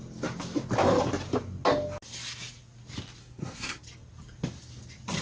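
Handling noises as things are picked up and moved: a clatter about a second in and a sharp click just before two seconds, then quiet, scattered rustles.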